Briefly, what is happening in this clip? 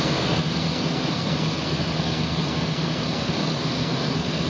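Piper PA-28's piston engine and propeller droning steadily, heard from inside the cabin.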